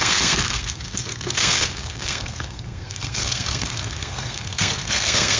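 Paper sheet on a medical exam table crinkling in several short rustles as a baby shifts and kicks on it.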